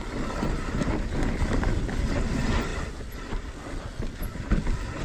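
Mountain bike riding down a dirt trail: tyres rolling over the dirt and the bike rattling over bumps, with wind noise on the camera's microphone.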